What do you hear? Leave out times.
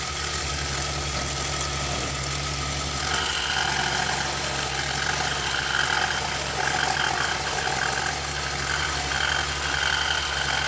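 Woodstar SD 16 scroll saw running, its blade reciprocating through a wooden board as the work is fed along a pattern: a steady motor hum with a cutting noise that changes as the board is turned.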